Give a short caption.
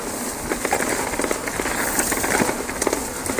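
Mountain bike tyres rolling fast down a dirt forest trail covered in fallen leaves: a steady crackling rush.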